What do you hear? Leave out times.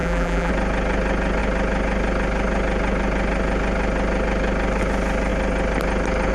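A vehicle engine idling steadily and evenly, with a few light clicks.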